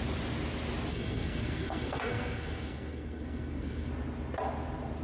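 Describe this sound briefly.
Short hard knocks of a metal pipe floor flange being set down and shifted on stacked pine 2x10 boards, four in all.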